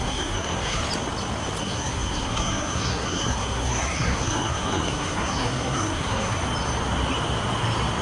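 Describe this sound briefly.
Outdoor park ambience.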